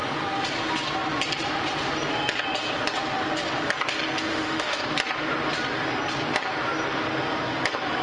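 Street traffic noise dominated by many motorcycles, with a steady engine hum, faint voices and frequent short sharp clicks throughout.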